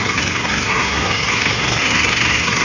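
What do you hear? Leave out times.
Diesel engine of a mobile hydraulic crane running steadily under load while holding a heavy tank on its hook, with a steady hiss over the low hum.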